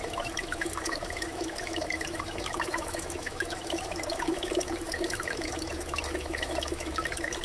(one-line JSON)
{"title": "Mlin Ruhr, Rijeka, Rjecina river", "date": "2010-06-03 14:38:00", "description": "Rijecina river in a Summer time. Location: ex industrial mill complex Ruhr (19. century.)", "latitude": "45.35", "longitude": "14.46", "altitude": "119", "timezone": "Europe/Zagreb"}